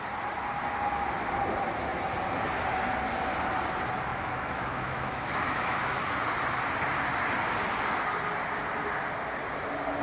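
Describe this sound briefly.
BART rapid-transit train moving through a station.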